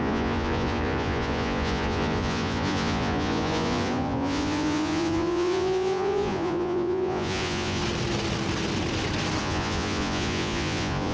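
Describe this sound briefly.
Yamaha R6's inline-four engine running at riding speed under a heavy rush of wind noise.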